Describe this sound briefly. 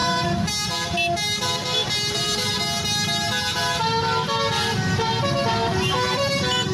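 Basuri (telolet) multi-tone bus horn on a Sanjaya Trans bus playing a tune of short held notes that step from pitch to pitch, over a steady low rumble of traffic.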